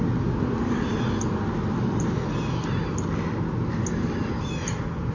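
Birds calling: short high notes repeating about once a second, with falling chirps between them, over a steady low rumble.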